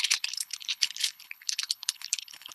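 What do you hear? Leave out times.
Foil booster-pack wrapper crinkling and tearing open.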